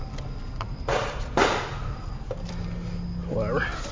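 Hands working on parts under a car's front end: two short bursts of rustling noise around the middle, a few light clicks, and a short vocal sound near the end.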